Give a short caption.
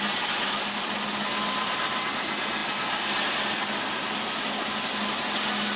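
The large circular saw of a steam-driven sawmill cutting lengthwise through a log on the carriage.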